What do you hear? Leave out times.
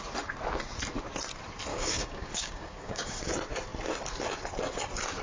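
Close-miked chewing and mouth sounds of someone eating braised spicy lamb shank meat.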